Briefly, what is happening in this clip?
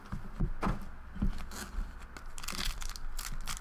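Foil trading-card pack wrappers crinkling and tearing as the packs are handled and ripped open, in a run of irregular rustling bursts.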